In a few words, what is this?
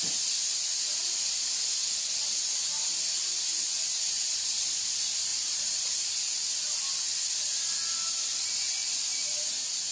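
hiss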